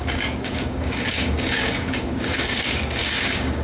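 Plastic wheels of an HO scale model boxcar clicking and scraping on the rails and rerailer as it is pushed along the track by hand, in a string of short irregular scrapes.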